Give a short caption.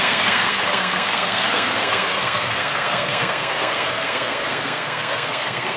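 Märklin H0 model train, a BR 103 electric locomotive hauling tin-plate TEE coaches with sliding pickup shoes, running on metal track: a continuous rattling running noise of wheels, pickup shoes and motor.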